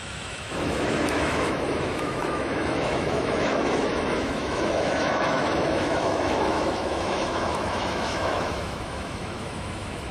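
Airbus A320-family jet airliner's engines on final approach and touching down. The jet noise comes in abruptly about half a second in, swells for several seconds, then eases off near the end.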